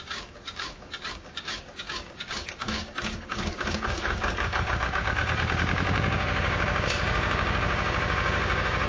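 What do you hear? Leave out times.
A stationary engine being turned over by hand.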